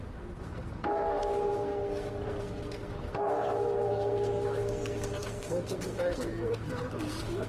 Osaka Tennōji district, entrance to Shitennoji Temple - entrance to Shitennoji Temple
visitors passing, steps, conversations, bell in the distance